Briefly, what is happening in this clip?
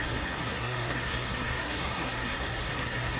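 Boat engine idling: a steady low hum that runs on without change.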